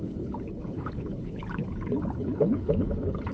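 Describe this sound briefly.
Muffled underwater ambience: a low rumble with soft gurgles and scattered faint clicks.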